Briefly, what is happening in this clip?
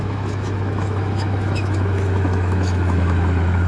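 Bulldozer's diesel engine running hard, a steady low drone that eases off briefly a few times, with scattered metallic clanks over it.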